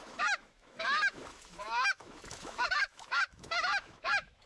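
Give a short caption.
Goose honking: a quick, irregular series of about a dozen loud honks and clucks.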